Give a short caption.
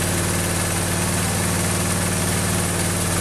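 Briggs & Stratton Intek V-twin engine of a Husqvarna riding mower running steadily shortly after a cold start, having stood for four months.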